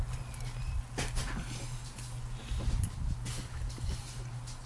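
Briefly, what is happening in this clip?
A man biting into a sandwich and chewing it close to the microphone: irregular wet mouth clicks and smacks, over a low steady hum.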